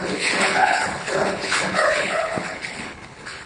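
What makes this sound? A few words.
puppy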